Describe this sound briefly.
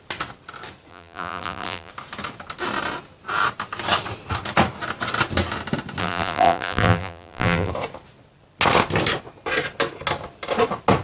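Irregular plastic clicks, taps and knocks as an HP 1740 LCD monitor's casing is handled and turned over on a workbench, with a few louder knocks among them.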